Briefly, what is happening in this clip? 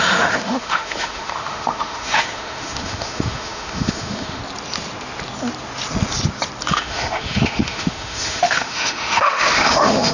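Two dogs play-fighting, growling at each other.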